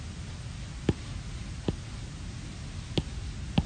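A stylus tip tapping down on a tablet's glass screen as grid lines are drawn: about five faint, separate clicks over quiet room tone.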